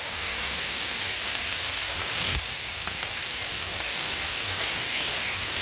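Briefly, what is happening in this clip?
Jungle waterfall rushing steadily.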